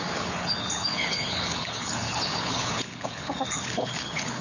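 Backyard hens clucking as they forage on a compost pile, with small pecking and scratching sounds.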